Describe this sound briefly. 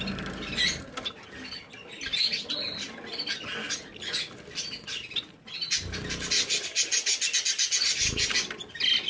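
Zebra finches bathing in shallow water dishes: wings fluttering and splashing in the water, with short chirping calls throughout.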